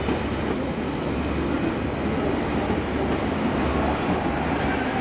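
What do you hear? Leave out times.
A pair of coupled TGV trainsets rolling past at close range: a steady rumble of wheels on rail.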